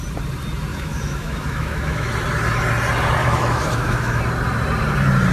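A road vehicle going by: a low engine hum and tyre hiss that grow steadily louder, the engine tone strengthening near the end.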